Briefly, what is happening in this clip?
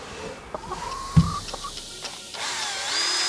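A hen gives a few short, soft rising calls.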